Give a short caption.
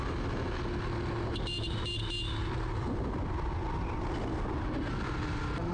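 Riding noise from a moving Yamaha motorcycle: a steady, loud rush of wind over the microphone mixed with the engine and tyre noise.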